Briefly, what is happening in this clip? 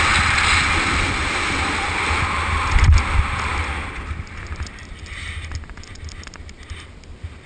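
Skis running and turning down a snow slope.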